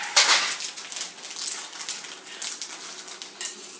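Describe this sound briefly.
Kitchen work sounds: scattered clicks, clinks and rustles of utensils and dishes.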